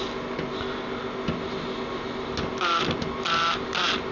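Makita cordless drill-driver driving screws back into a chiller's metal casing: three short whirring bursts of the motor, starting about three seconds in, with another beginning at the very end.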